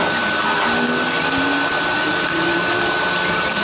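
Snap-off cutter knife slicing slowly through thick corrugated cardboard: faint scraping with a few small clicks as the blade works through.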